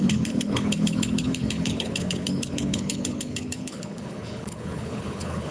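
Rapid, even metallic tapping on a steel crankshaft, about six light taps a second, stopping a little past halfway, over a low engine hum that fades.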